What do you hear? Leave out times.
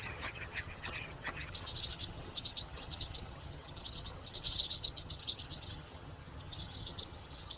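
Outdoor nature recording.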